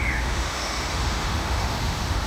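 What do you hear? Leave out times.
Outdoor ambience.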